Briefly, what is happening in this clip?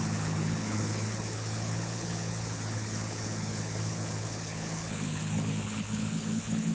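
Massey Ferguson tractor's diesel engine running as it drives through a shallow creek, with a steady hiss of flowing water.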